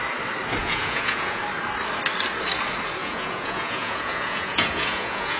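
Steady noisy din of an ice hockey practice, with several sharp clacks of sticks and pucks, the loudest just before four and a half seconds in.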